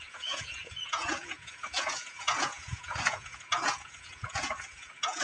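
Hand-cranked flywheel chaff cutter chopping green fodder, turned by hand instead of by its electric motor. It gives a slightly uneven series of short, crisp chopping strokes, roughly two a second, as the blades pass through the fodder.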